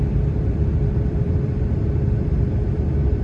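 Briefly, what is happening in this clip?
Cabin noise of a Boeing 757-200 in its initial climb after takeoff, heard from a window seat over the wing: the Rolls-Royce RB211 turbofans running steadily at climb power with airflow rumble, and a steady droning hum over it.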